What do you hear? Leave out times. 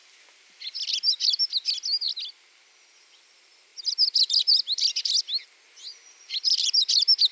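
Songbird singing.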